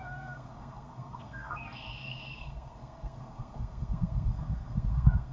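Geese honking, with a brighter whistled bird call about one and a half seconds in. An uneven low rumble builds in the second half.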